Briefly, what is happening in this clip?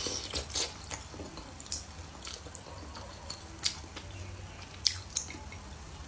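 Close-miked eating of pork wontons in chili-oil broth: wet mouth clicks and chewing throughout.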